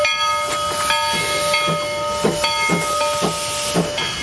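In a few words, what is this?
steam locomotive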